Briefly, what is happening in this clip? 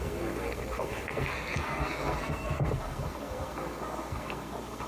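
A person chewing mouthfuls of burger and French fries, with a few sharp clicks.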